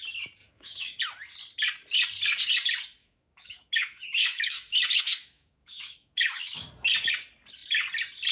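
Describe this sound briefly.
Budgerigars chirping and chattering in a continuous run of quick, high, short calls, with a few brief low knocks in between.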